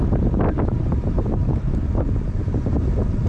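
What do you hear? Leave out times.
Wind buffeting the microphone of a camera riding on a road bicycle moving at speed: a steady, loud low rumble.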